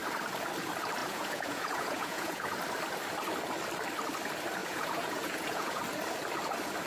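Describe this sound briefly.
Shallow forest stream running over rocks, a steady trickling babble with little bass.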